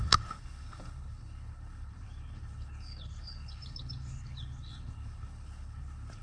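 Outdoor background: a steady low rumble, with a few small bird chirps about three to four and a half seconds in. Two sharp clicks of handling come right at the start.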